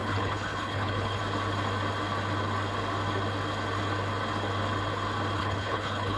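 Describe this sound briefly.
AEG 8000 Series Lavamat front-loading washing machine running a wash: the drum tumbling wet laundry while water streams into it, over a steady low hum.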